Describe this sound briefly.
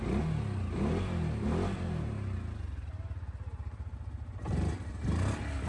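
Yamaha Kodiak 450 ATV's single-cylinder engine blipped with the thumb throttle in two bursts of several quick revs, over the steady idle of the two running ATVs.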